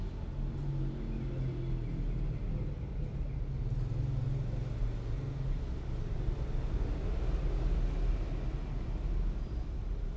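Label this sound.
engine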